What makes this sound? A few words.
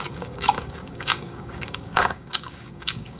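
eating fried chicken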